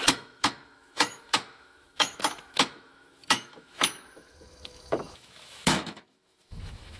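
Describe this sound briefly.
A ratchet tie-down strap is released and pulled off a stack of lumber, with a dozen or so sharp, irregular clacks and knocks of the ratchet buckle and wood.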